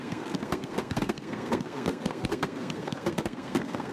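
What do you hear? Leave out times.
Jorge JW-417 100-shot, 30 mm fireworks cake firing in rapid, constant succession, the launch thumps and shell bursts overlapping.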